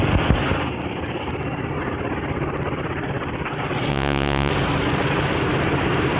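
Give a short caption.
Steady mechanical running noise of a cold-extrusion dog chew production line, its machinery humming and vibrating.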